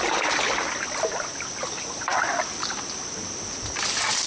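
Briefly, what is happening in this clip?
Kayak paddle strokes.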